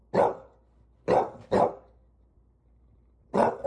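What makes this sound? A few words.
dog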